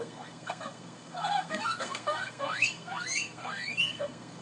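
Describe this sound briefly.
Guinea pigs wheeking.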